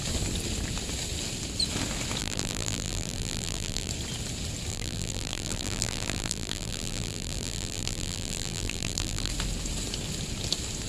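Water from a garden shower spray pattering steadily on the ground and leaves like light rain, with scattered sharp drip ticks.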